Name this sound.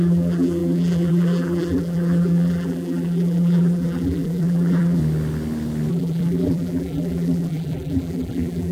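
engine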